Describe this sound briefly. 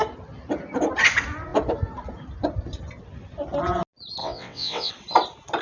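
Chickens clucking sporadically.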